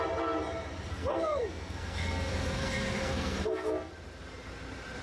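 Amtrak P40DC diesel locomotive passing close by, its engine rumble heavy until the locomotive has gone past about two-thirds of the way through, then the lighter running of the passenger cars. Short horn sounds come at the start and again just before the rumble drops.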